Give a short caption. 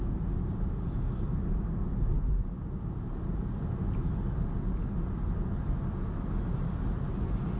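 Steady low road and tyre rumble of a 2021 MINI Cooper S E ALL4 Countryman plug-in hybrid driving along.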